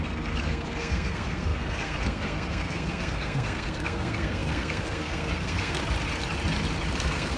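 A large flock of birds calling overhead, many short calls overlapping continuously, over a low steady rumble of street traffic.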